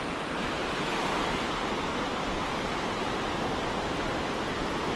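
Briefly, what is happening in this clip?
Ocean surf washing up and back on a sandy beach, a steady rushing wash.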